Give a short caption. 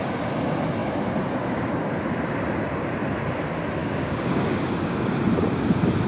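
Pacific surf breaking and washing up over the sand in a steady rush, with wind buffeting the microphone.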